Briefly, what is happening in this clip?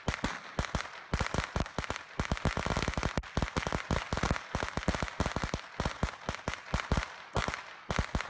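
A long string of firecrackers, a 500-cracker string, going off on the ground.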